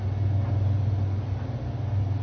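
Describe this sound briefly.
Brastemp Luxo Linea Venezia 4 kg top-loading washing machine (BLK24Z16) running through its wash cycle with a steady, continuous low hum.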